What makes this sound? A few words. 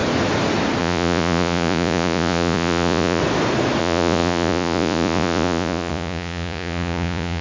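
river rapids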